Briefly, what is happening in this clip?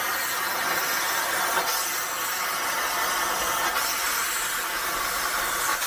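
Titanium 45 plasma cutter on a Crossfire CNC plasma table cutting through metal plate: the plasma arc and its air blast make a loud, steady hiss with a whining edge.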